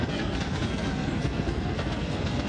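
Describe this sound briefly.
Freight cars of a passing freight train rolling by: a steady rumble and clatter of steel wheels on the rails, unchanging throughout.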